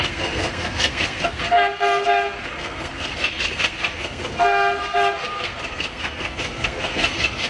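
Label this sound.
train horn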